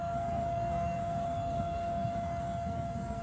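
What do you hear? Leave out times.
The Soda Springs captive geyser in full eruption, its water jet making a continuous rushing roar. A steady whistle-like tone rides over it throughout.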